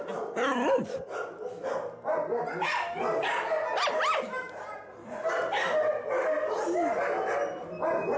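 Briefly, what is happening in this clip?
Dogs barking and yipping in quick succession with barely a break, loud throughout.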